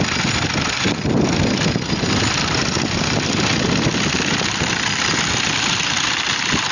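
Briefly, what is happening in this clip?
Horse-drawn sickle bar mower pulled by a mule team, cutting hay: the knife chatters rapidly back and forth in the cutter bar, a steady dense clatter.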